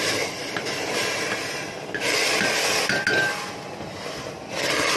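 Rice flour poured into water boiling in a steel pot, then stirred with a wooden spatula that scrapes and knocks against the pot several times, with a brief metallic clink about three seconds in. This is the flour being scalded to make dough.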